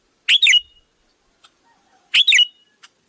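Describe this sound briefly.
Sooty-headed bulbul lure call.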